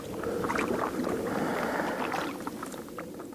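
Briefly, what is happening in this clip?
A paddle blade stroking through lake water.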